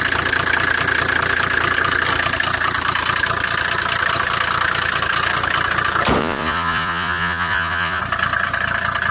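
Mercedes G W460 300 TD turbodiesel engine idling steadily. About six seconds in, the bonnet is shut with a single loud slam, and the idle sounds a little quieter after it.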